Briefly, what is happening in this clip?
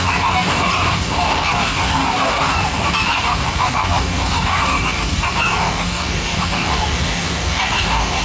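A flock of flamingos honking, with many goose-like calls overlapping into a continuous chatter.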